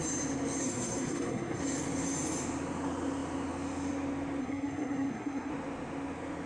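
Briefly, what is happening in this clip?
Nagoya Municipal Subway Tsurumai Line 3000 series electric train running in the tunnel, heard from inside the car: a steady hum over the running rumble.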